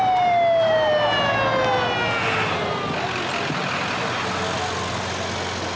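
Ambulance siren winding down in one long, slowly falling tone that fades out about three and a half seconds in, over the steady low hum of the vehicle's engine.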